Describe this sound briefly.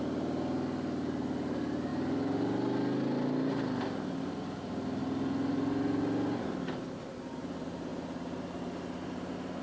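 Harley-Davidson Street Glide's V-twin engine pulling away and accelerating.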